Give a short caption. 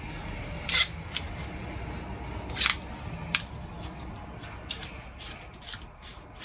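Clicks and light knocks from handling the angle grinder's disassembled gear housing and its small parts with a small tool: a few sharp clicks.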